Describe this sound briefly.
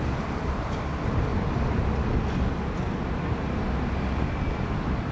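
Steady road and traffic noise heard from a vehicle driving through a city at night: a continuous low rumble of tyres and engines with no distinct single events.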